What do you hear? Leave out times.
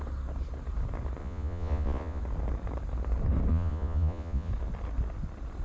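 Wind buffeting the microphone.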